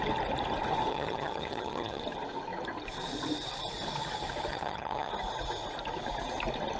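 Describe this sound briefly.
A scuba diver's breathing, recorded underwater.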